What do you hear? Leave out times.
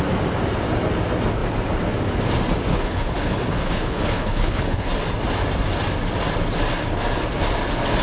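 Ex-SNCF X5852 diesel railcar running, heard from on board: engine and wheels on the track.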